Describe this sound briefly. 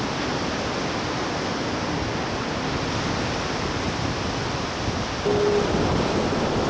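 Ocean surf washing steadily on a beach as an even rush of noise.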